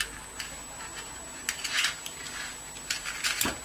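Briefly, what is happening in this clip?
Irregular light clicks, taps and short rustles of small hand tools and craft materials being handled on a work table.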